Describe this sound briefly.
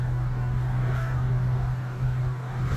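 A 1966 Ford F100 pickup's 302 (5.0-litre) V8, a swap for the original 352, running steadily at cruising speed with road rumble, heard from inside the cab. A few faint sharp clicks come through now and then.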